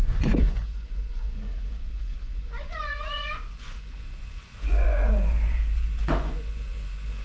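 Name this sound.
animal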